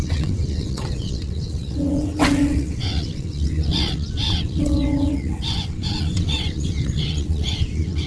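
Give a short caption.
Birds chirping over a steady low background rumble.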